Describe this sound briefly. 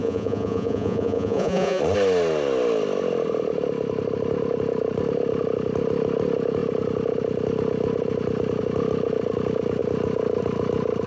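Homelite Super XL-925 82cc two-stroke chainsaw engine revved at full throttle with no load and the governor blocked, running lean and starving for fuel, its revs falling away and climbing again a few times.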